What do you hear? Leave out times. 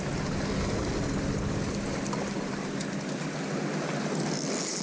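Wind buffeting a boat-mounted action-camera microphone with a rumble that comes and goes, over water lapping against a bass boat hull and a steady low hum.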